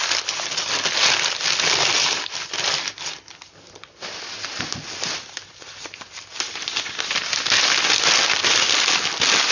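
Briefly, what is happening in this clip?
Paper being crumpled and pushed into a wood stove's firebox while kindling a fire.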